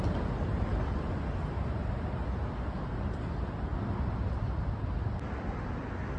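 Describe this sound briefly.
Steady rush and rumble of traffic on an elevated highway.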